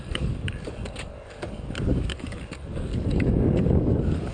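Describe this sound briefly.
Motocross bike ridden over a dirt track, heard on a helmet camera: a rough low rumble of engine and wind buffeting the microphone, rising and falling, with scattered sharp clicks and knocks.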